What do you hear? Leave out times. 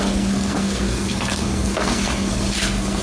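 Omelette frying in butter in a skillet: a faint sizzle with small irregular pops and crackles, over a steady low hum.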